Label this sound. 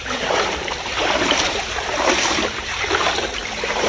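wading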